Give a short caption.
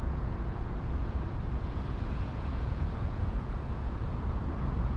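Steady rumble of city traffic.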